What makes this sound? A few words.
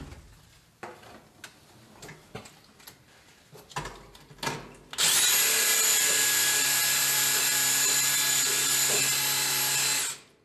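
cordless drill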